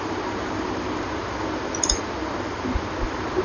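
A few computer mouse clicks, single and in pairs, over a steady faint hiss, with a soft low thump near the end.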